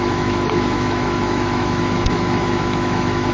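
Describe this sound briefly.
Aquarium pump running with a steady hum and a thin high whine, with a few small clicks.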